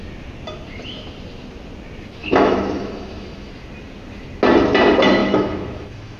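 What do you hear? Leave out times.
Frying pan knocking against the stove as it is tilted to spread the oil.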